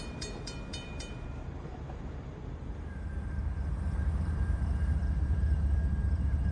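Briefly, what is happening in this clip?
Mechanical railroad crossing bells: an electromagnetic hammer striking a gong in rapid, steady strokes.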